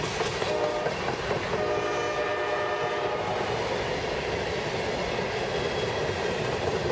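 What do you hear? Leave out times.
Iowa Interstate freight train approaching and passing, its diesel locomotives' horn sounding and growing louder as they near.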